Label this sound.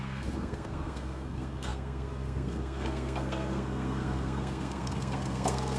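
skid-steer loader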